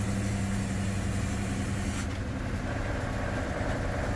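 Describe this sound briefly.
Škoda RTO fire truck's six-cylinder diesel engine running while the truck drives, heard from inside the cab.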